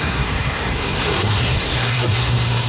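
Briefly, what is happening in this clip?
A motor running with a steady low drone that swells and eases in level.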